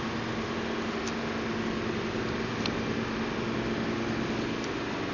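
Steady low mechanical hum, like a fan or small motor running, with a couple of faint clicks.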